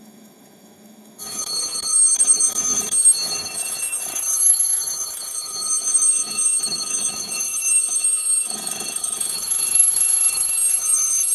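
Imhof Genève mechanical alarm clock's alarm ringing loudly and continuously. It sets off about one and a half seconds in and keeps going steadily.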